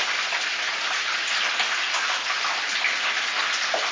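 Chicken pieces sizzling steadily in hot oil in a frying pan, with small crackles and pops.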